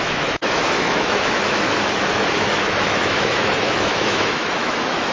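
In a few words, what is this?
noise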